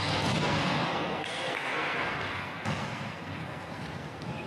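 Thuds of a futsal ball being kicked and bouncing on a sports-hall floor amid the general scuffle of play, with a couple of sharp knocks about one and a half seconds in.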